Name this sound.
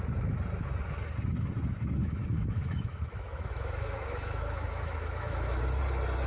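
tractor engine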